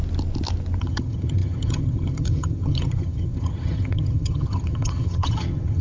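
Handling noise close to the camera: scattered small clicks and crackles at irregular moments, over a steady low hum.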